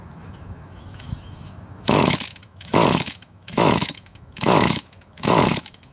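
Recoil pull-starter of an Echo stick edger's small two-stroke engine being yanked about six times in a steady rhythm, a little under one pull a second, after a short quiet start. The engine is being cranked over for a compression test with a gauge screwed into the spark-plug hole.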